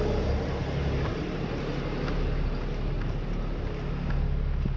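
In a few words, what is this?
truck engine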